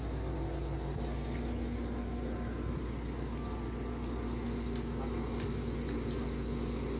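Engine of a three-wheeled crane truck running steadily, with a brief knock about a second in.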